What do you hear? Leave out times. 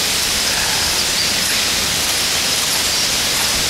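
Outdoor rural ambience: a steady high hiss with a few short, high chirps scattered through it.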